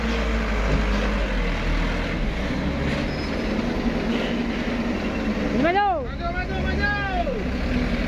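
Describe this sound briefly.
Truck engine running under load, its pitch rising and falling, over a heavy low rumble.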